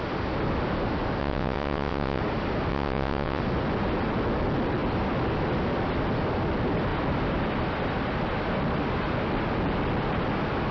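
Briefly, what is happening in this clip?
Steady rushing noise of wind and the motor on the onboard camera of a large-scale model biplane in flight, with a faint steady tone running underneath.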